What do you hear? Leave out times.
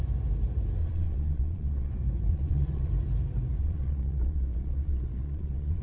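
Steady low rumble of a car's engine and road noise, heard from inside the moving car.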